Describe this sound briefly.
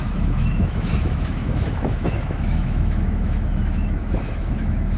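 Tractor engine running steadily, hitched to a New Idea round baler with its tailgate raised.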